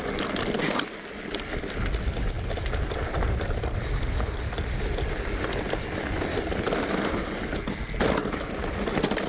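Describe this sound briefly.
Wind buffeting the microphone over the rumble and rattle of an electric mountain bike riding fast down a dirt trail, with brief knocks as it hits bumps.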